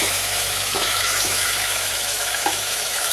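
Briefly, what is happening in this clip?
Sliced radish sizzling in hot oil in a nonstick pot, with a few light knocks of a wooden spatula stirring it, over a low steady hum.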